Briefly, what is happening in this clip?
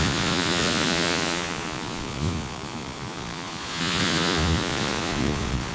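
Lake waves washing in and breaking, a steady rushing that swells and eases, with wind buffeting the microphone as a low rumble.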